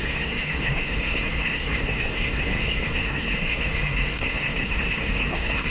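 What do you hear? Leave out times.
Light rain pattering on a creek's surface and the bankside plants, over a steady chorus of insects.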